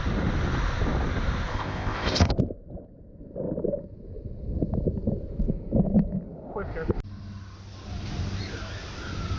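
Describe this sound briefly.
Water rushing and sloshing around a rider sliding through an enclosed tube water slide, picked up by a body-worn camera.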